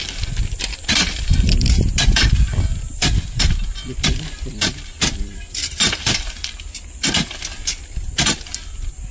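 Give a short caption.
Steel beaters and crowbars striking and ramming ballast stones as trackmen hand-pack ballast under concrete railway sleepers.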